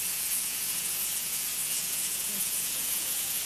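Spark-gap transmitter driving a 250,000-volt high-frequency transformer, its sparks and crown of discharges giving a steady, even hiss.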